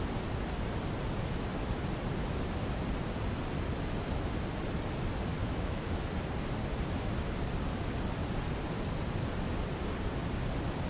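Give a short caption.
Loud, steady hiss-like noise, even across all pitches and unchanging.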